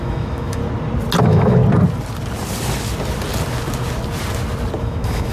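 A cast iron muffin pan going into a tub of lye solution, with a sudden thump and slosh about a second in, then a plastic tarp crinkling as it is spread over the tub.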